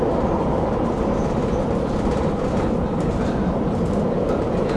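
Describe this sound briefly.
Tram running along the track.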